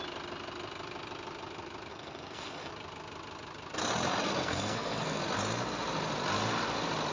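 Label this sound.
tractor engine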